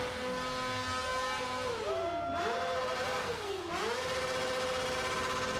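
A sport motorcycle engine is held at high revs with its rear wheel spinning in a swimming pool, under a steady hiss of water spray. The revs dip briefly and pick back up twice, about two and four seconds in.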